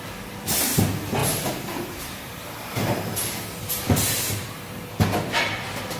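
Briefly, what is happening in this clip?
Super Sealer REI 22VGF cup filling and sealing machine running through its cycle.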